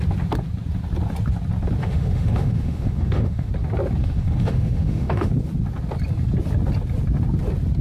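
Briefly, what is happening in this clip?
Footsteps knocking irregularly on bamboo raft planks, over a steady low rumble.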